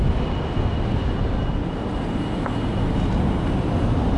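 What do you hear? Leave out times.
Street traffic noise: a steady rumble of vehicles on the road.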